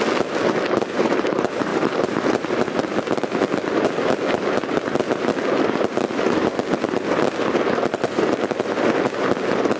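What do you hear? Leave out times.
Aerial fireworks firing continuously: a dense, unbroken stream of bangs and crackles with no pause.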